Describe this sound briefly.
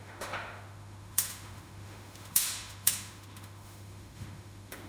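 Folding rule being folded up and opened out, its hinged segments clacking.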